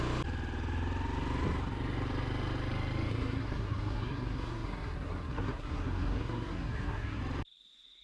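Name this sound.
motorcycle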